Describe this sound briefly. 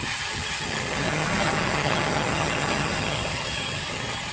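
Cordless drill spinning a wire brush against a steel boat handrail, scouring paint and rust back to bare steel: a steady motor whine under a harsh scratching.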